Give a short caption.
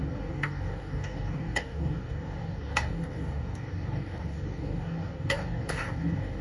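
Steady low hum with a few faint steady tones, broken by scattered light clicks and clinks, about a dozen in all.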